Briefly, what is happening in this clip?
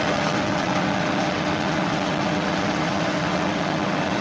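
Tractor engine and a rear-mounted Midiforst 225 forestry mulcher, driven off the power take-off, running steadily as the mulcher cuts through tall grass.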